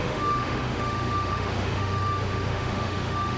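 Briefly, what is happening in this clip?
Hyster 5,000 lb LP-propane forklift's engine running steadily as the truck is driven.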